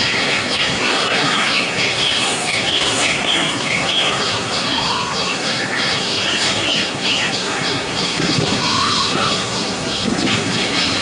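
Wild birds chirping and calling, with a short rising-then-falling whistle repeated every few seconds and a fast, even series of high ticks, about four a second, through most of it. A few lower, rougher sounds come in near the end.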